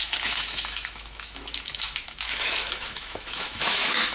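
Crinkling rustles and small clicks of fingerboard packaging being handled, with a louder rustle near the end.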